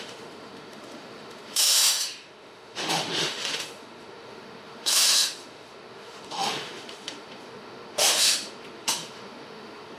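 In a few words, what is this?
dog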